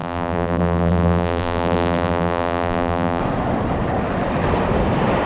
albenga, seaside, surf
the surf at albenga's stony beach in the evening time
soundmap international: social ambiences/ listen to the people in & outdoor topographic field recordings
25 July